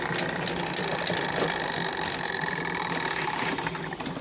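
Motorized sewer drain-cleaning machine running steadily, a motor hum with scattered knocks, while it snakes a clogged sewer line; it dies down near the end.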